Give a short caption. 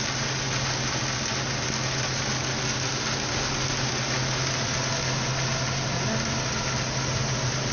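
Steady rain falling during a thunderstorm, with a low steady hum underneath.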